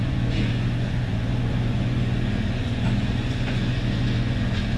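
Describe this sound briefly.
An engine running steadily, a low even drone, with a few faint clicks and knocks from handling on the bench.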